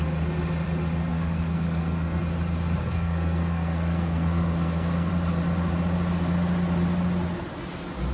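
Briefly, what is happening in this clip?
Heavy diesel engine of earthmoving machinery running under load.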